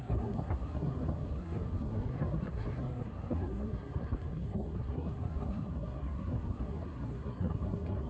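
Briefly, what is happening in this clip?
Tour boat under way: a steady low rumble of the boat running through the water, with wind buffeting the microphone.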